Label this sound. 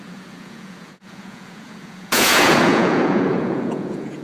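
revolver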